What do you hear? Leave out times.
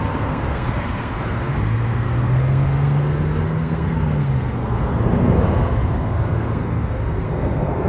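Road traffic noise.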